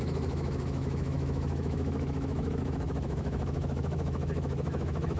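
Robinson R44 Raven II helicopter's six-cylinder piston engine and rotors running steadily on the ground, a loud drone heard from inside the cabin.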